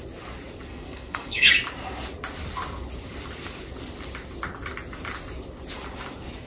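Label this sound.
parrot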